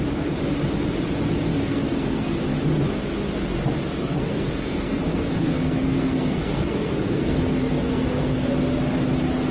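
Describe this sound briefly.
Inside a 2009 NABI 40LFW hybrid transit bus: a steady drivetrain hum over road noise.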